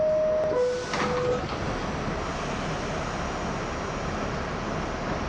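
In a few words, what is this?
subway door chime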